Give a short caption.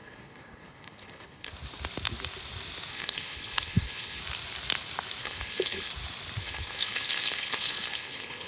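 Pumpkin slices sizzling as they fry in oil in a pan over a campfire.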